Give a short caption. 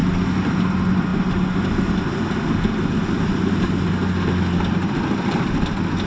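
Rice combine harvester's diesel engine running steadily: a constant hum with a broad mechanical noise over it.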